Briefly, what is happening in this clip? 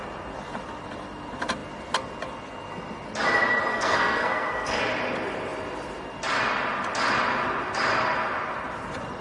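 Stainless steel pipe fittings being knocked, pushed and twisted together: a series of sharp metal clanks and scrapes, each fading out quickly, about a dozen in all.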